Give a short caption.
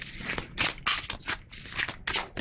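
A deck of oracle cards being shuffled by hand.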